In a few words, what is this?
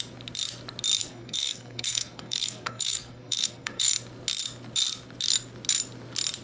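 ratchet wrench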